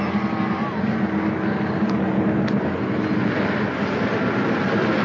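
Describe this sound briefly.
Old bus driving along, its engine running with a steady low drone.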